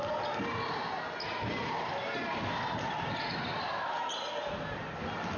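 Basketball being dribbled on a gym's hardwood court during a game, with the voices of spectators and players, echoing in the large hall.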